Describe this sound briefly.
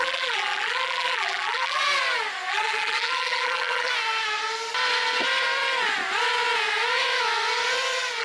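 FPV quadcopter's brushless motors and propellers whining in flight, the pitch rising and falling as the throttle changes.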